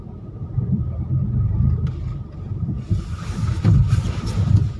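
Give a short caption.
Car driving slowly over a sandy dirt track, heard from inside the cabin: a low engine and road rumble.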